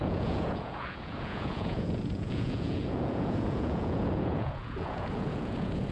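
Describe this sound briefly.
Airflow buffeting a helmet camera's microphone during a parachute canopy descent.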